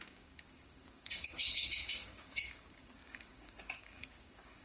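Newborn Xoloitzcuintli puppies squeaking: a quick run of high squeaks about one and a half seconds in, then one more shortly after.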